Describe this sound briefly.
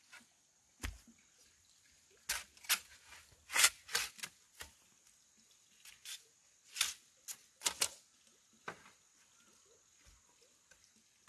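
Irregular sharp knocks and clatters of bamboo, as poles and split bamboo strips are handled, knocked together and struck with a machete.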